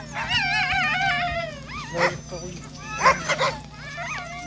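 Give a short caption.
A team of Inuit sled dogs tethered on a chain, whining and barking with many voices at once, their cries rising and falling in pitch.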